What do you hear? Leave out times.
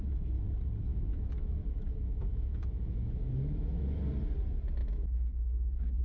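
A Chevy truck's 6.0 LS V8 pulling through snow, with a steady low rumble.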